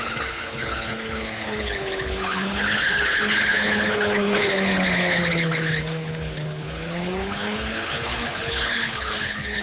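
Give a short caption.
Lada saloon doing burnout donuts.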